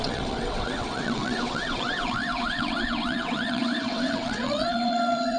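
Emergency vehicle siren in traffic, in a fast up-and-down yelp, about three cycles a second. Near four and a half seconds in it switches to a single held tone that slowly drops in pitch. A steady low hum runs underneath.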